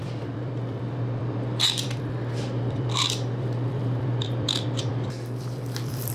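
Raw beef being worked by hand at a butcher's block: a few short tearing and scraping sounds as meat and membrane are pulled from the bone. A steady low hum runs underneath.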